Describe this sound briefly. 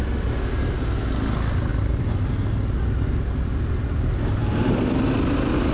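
Yamaha Ténéré 700's parallel-twin engine, fitted with an Akrapovič exhaust, running steadily on the road.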